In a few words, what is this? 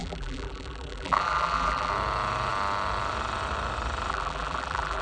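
washing machine motor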